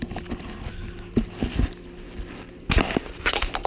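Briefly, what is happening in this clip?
Handling noise of a GoPro action camera being picked up and repositioned.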